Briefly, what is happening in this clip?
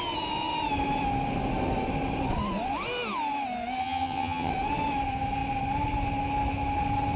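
Brushless motors and propellers of a 4S Neato180 FPV racing quadcopter (Racerstar 2205 2600kv motors) whining steadily, heard from the onboard camera with rushing air beneath.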